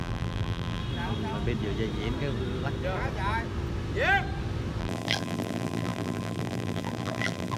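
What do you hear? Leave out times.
Outdoor park ambience: a steady low rumble of city traffic, with short bird chirps scattered through and faint voices in the background.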